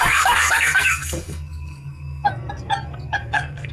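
A man laughing hysterically in rapid, loud bursts, each falling in pitch, fading out about a second in. After a short pause come quicker, quieter bursts of laughter at about four a second.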